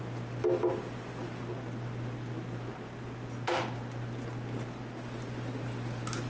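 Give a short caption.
Eggs being cracked for mayonnaise.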